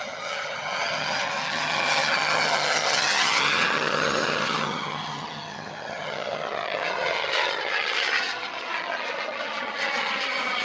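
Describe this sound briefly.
Small jet turbine of a radio-controlled de Havilland Vampire model jet whining steadily as the plane flies around.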